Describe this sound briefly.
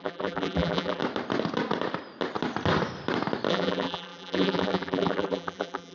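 Aerial fireworks going off in rapid volleys of crackling bangs and pops.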